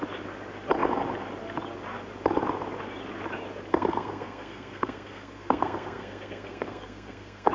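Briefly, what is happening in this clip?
Tennis racket strings striking the ball in a long baseline rally on a clay court.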